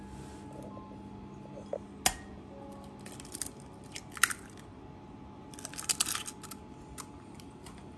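An egg knocked sharply on the rim of a glass bowl a little after one and a half seconds in, then the shell crackling and snapping as it is pulled open, with a second burst of shell crackling later on.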